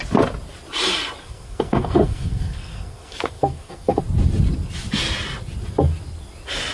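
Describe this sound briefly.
Pressure-treated lumber stair boards knocking and clattering as they are handled and shifted into place, about a dozen sharp, irregular knocks, with a few short breathy noises between them.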